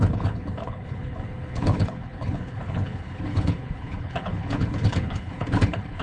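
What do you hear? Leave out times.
Kuba GL 1800 MAX tricycle climbing a rutted dirt track in low gear: its motor runs with a steady drone and a thin whine, while the trike's body rattles and knocks over the bumps.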